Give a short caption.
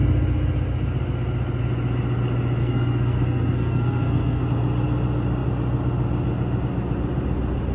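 ZCU-20 diesel-electric locomotive running under load as it pulls a passenger train away, its engine droning steadily.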